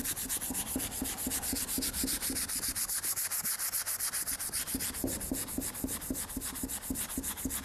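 Abrasive sponge scrubbed rapidly up and down a painted metal kettlebell handle in quick, even strokes: the paint is being rubbed off the handle down to bare metal.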